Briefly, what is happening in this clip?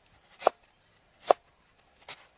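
A steel cleaver chopping on a thick round wooden chopping block, slicing lemongrass and shallots.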